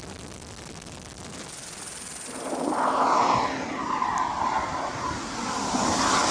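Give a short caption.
Bentley Continental Supersports running flat out on ice.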